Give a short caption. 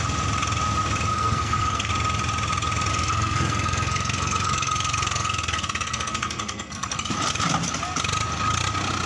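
Swaraj 855 FE tractor's three-cylinder diesel engine running under load while it drives a rotavator through a flooded paddy field, with a steady high whine over the engine note.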